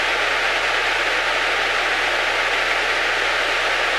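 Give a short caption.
Steady hiss of static in the aircraft's radio and intercom audio, with a faint steady tone underneath: the radio hissing fault the crew was troubleshooting.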